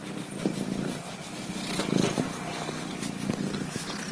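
Domestic cat purring steadily, close up, with a few faint ticks over it.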